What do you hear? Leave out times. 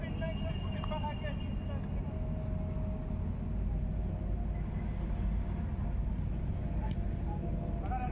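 Football players shouting to each other in the distance during a match, in several short bursts over a steady low rumble. A few sharp knocks are heard.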